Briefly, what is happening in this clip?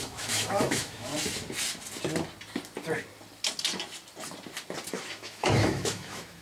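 Knocks and clunks of a small metal shaper being manoeuvred and lowered onto its steel cabinet base.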